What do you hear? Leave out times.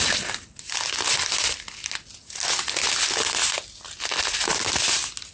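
Clear plastic packets of round diamond-painting drills crinkling as they are handled, in irregular bursts with short pauses between.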